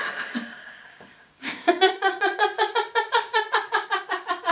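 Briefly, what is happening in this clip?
Women laughing.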